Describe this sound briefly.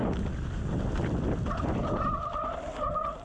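Mountain bike tearing down a rough dirt trail: tyres skidding and rattling over the ground.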